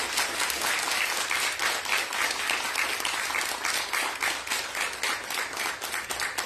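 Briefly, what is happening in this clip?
An audience applauding: dense clapping that starts suddenly and holds steady.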